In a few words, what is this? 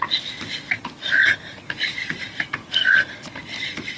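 exercise mat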